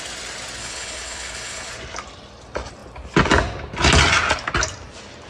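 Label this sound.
mop bucket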